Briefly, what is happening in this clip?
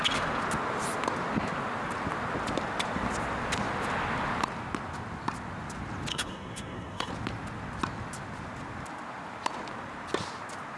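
Tennis ball strikes and bounces on an outdoor hard court.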